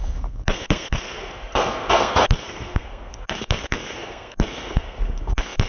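Atlas Titan 9mm pistol firing a stage string: about fifteen sharp shots in quick pairs and threes, with short pauses between the groups.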